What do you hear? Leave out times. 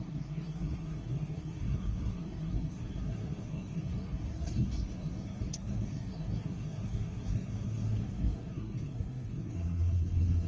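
Loaded semi-truck's engine running steadily with road noise, heard from inside the cab.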